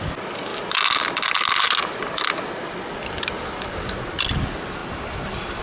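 Freshwater mussel shell being worked open by hand: a crunching scrape lasting about a second, then a few short clicks of shell against shell.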